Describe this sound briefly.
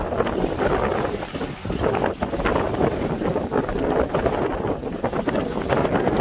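Strong wind buffeting the microphone over the rush and slap of choppy water against a small trailer-sailer's hull under sail.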